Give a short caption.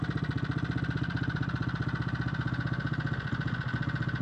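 79cc Power Fist OHV single-cylinder four-stroke engine idling steadily, an even, rapid putter.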